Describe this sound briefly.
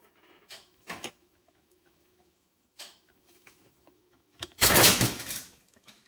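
A microballoon-filled resin glide bait under a rising pull in a tensile test, giving small ticks and creaks as the load builds.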